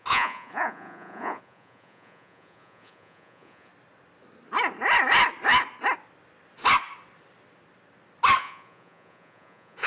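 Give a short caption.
Puppy barking in sharp, high yaps.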